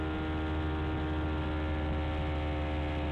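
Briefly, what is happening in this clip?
Outboard motor pushing a boat at steady throttle.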